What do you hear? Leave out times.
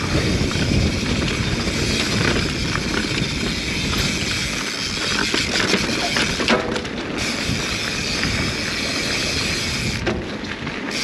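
Mountain bike riding down a dirt singletrack.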